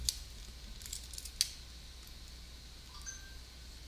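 A few faint, sharp clicks over quiet room tone, from a computer mouse or stylus as the pen annotations are cleared from a slide.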